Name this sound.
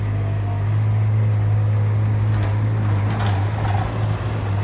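loader engine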